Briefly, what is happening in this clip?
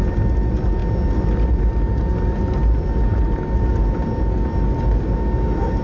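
Cabin noise of an Airbus A320neo taxiing, heard from a window seat over the wing: its Pratt & Whitney geared turbofans at taxi power as a steady low rumble, with a thin steady whine over it.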